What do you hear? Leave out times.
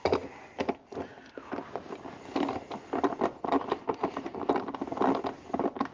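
Irregular clicks, knocks and scrapes of a hand wrench and the plywood table top as the bolts holding the top to the drill press table are snugged down.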